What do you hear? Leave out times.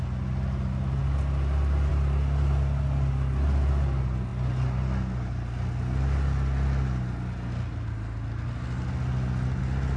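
CFMoto UForce 600 side-by-side's single-cylinder engine running under load, its pitch rising and falling again and again with the throttle as it pushes through heavy wet snow.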